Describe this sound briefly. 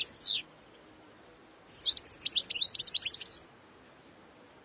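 European goldfinch singing.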